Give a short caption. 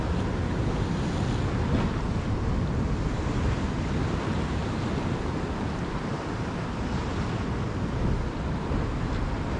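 Ocean swell washing and surging around a rock ledge, with wind buffeting the microphone.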